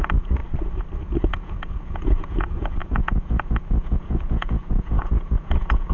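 Mountain bike riding fast over a bumpy forest track: a low tyre rumble with frequent irregular knocks and clicks as the bike jolts over the surface.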